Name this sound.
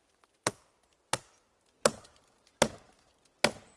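axe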